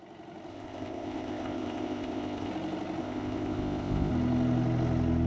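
Farm tractor engine running, fading in from silence and growing steadily louder, with a deeper engine note coming in about three and a half seconds in.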